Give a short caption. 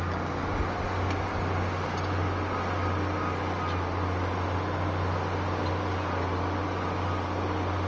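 Crawler bulldozer's diesel engine running steadily while the blade pushes rock and soil.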